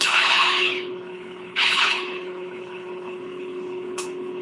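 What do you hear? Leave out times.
Custom lightsaber's Nano Biscuit sound board playing its steady blade hum through a 28mm bass speaker.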